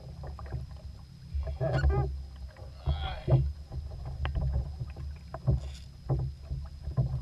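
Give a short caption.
Low rumble of water and wind around a fishing kayak at sea, with frequent small clicks and knocks as a rod and reel are handled.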